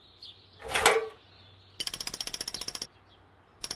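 Woodpecker drumming on a tree trunk: two rapid runs of pecking at about twenty strikes a second, the first lasting about a second from halfway through, the second starting near the end. About a second in, a short loud rushing sound.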